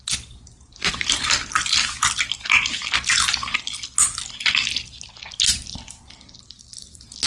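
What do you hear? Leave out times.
Close-up eating sounds of glazed roast chicken leg: bites into the skin and meat and chewing, full of sharp crackles, coming in several bursts with short quiet pauses between.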